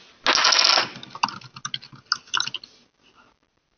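A quick clatter of many sharp clicks lasting about half a second, then a handful of lighter, scattered clicks.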